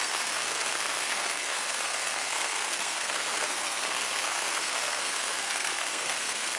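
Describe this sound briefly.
Swollen, muddy storm runoff rushing down a small mountain channel and gushing from an opening in the bank, mixed with steady heavy rain. The water sound is loud and continuous.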